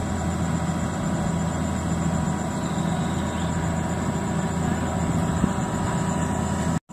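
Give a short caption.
Heavy diesel machinery engine running steadily at a low pitch.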